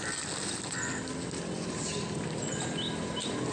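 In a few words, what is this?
steel bowl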